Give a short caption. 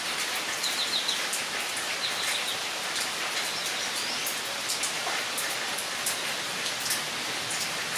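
Steady rain falling, with nearby drops ticking sharply now and then.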